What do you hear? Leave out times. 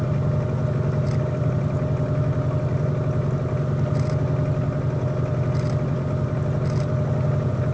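An engine running steadily at idle.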